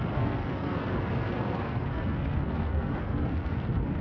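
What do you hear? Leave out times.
Steady rumbling wind buffeting the microphone of a camera mounted on the roof of a moving car, mixed with the car's road noise.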